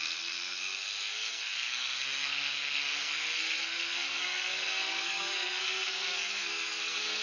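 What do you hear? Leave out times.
Two cans of compressed-air duster spraying continuously through straw nozzles, a loud steady hiss. Under it.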